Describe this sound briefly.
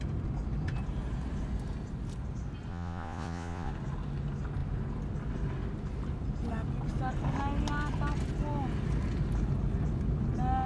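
Steady low rumble of a car's engine and tyres heard from inside the cabin while creeping along in slow traffic.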